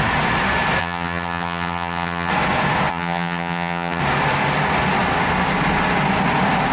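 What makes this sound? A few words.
mechanical hum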